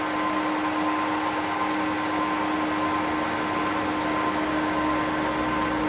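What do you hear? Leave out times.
Effects-pedal feedback loop through an EarthQuaker Devices Data Corrupter with delay and reverb pedals, making a dark ambient noise drone: a steady held low tone and fainter higher tones over thick hiss, getting a little louder.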